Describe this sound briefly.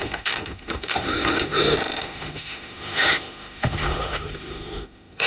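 Ratchet wrench clicking in short, irregular runs as the bolts of a new drive-belt tensioner are tightened down.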